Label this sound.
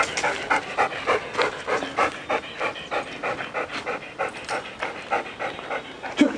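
dog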